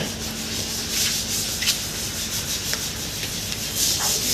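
A hand-held pad or cloth rubbing over a high-gloss PU-finished tabletop, in swishing strokes that come and go.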